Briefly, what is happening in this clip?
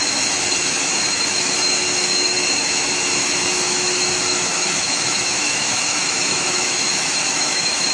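HDPE silicon core pipe extrusion line running: a steady, unbroken machine whir and hiss with a constant high-pitched whine.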